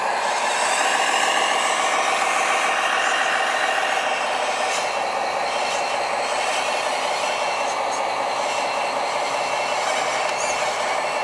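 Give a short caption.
Electric drive of a 1/14-scale RC tractor whining steadily as it tows a grading box through soil.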